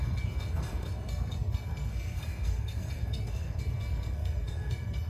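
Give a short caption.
Freight train cars rolling past on the rails, a steady low rumble.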